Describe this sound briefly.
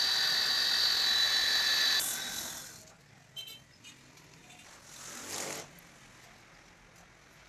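A machine or engine running steadily.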